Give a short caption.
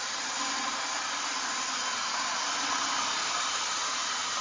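Cordless drill spinning a wooden ramrod dowel against coarse-grit sandpaper: a steady sanding hiss over the drill's whir.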